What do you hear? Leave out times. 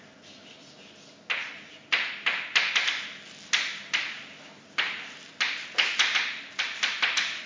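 Chalk writing on a blackboard.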